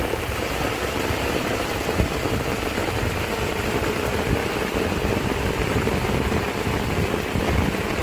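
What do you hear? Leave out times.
Heavy rain pouring steadily, an even hiss with no letup.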